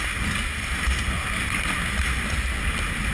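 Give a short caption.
Speed skate blades scraping the ice as the skater strokes.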